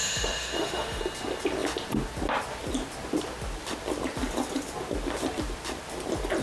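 A man chugging soda straight from a 2-liter plastic bottle: a quick, uneven run of gulps and swallows, one louder gulp a little over one and a half seconds in.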